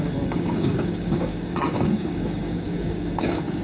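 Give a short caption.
A cricket chirping in a fast, even pulse at a high pitch, with a few faint clicks.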